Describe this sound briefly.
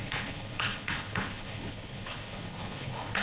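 Writing on a lecture board: a dozen or so short, sharp taps and scratches come irregularly.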